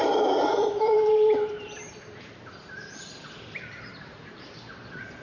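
Mantled howler monkeys howling in the trees, a deep rough chorus that breaks off about one and a half seconds in. Birds chirp for the rest.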